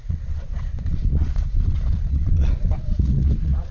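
Bullocks' hooves stepping and shuffling on a dirt track as they move a sugarcane-loaded bullock cart, with scattered knocks over a steady low rumble.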